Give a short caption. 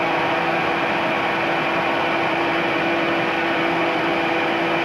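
Ryobi RBDS4601G belt and disc sander running steadily just after start-up, a steady motor hum with belt noise, with an oak block lying on the moving belt.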